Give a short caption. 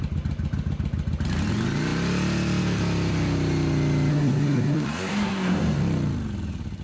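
Yamaha Virago 1100's air-cooled V-twin idling through aftermarket Cobra exhaust pipes, blipped up and let fall back to idle several times.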